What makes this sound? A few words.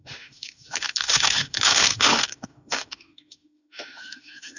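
foil wrapper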